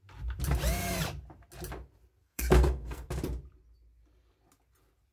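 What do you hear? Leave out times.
Cordless drill-driver running in about five short bursts, its motor spinning up and down as it turns the screws on a chainsaw's housing. A few light clicks of handling come between the bursts.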